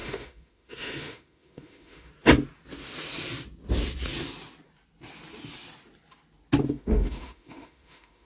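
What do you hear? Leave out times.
Large mass of bread dough being kneaded by hand on a flour-covered cloth: a run of soft, even swishes as it is pushed and rubbed through the flour.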